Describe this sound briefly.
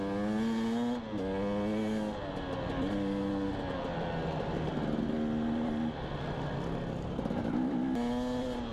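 Husqvarna TE250i two-stroke dirt bike engine running under way, its pitch climbing and dropping again and again as the throttle is worked and gears change.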